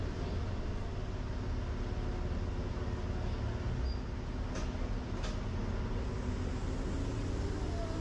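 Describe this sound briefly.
Electric train running, heard from inside the car.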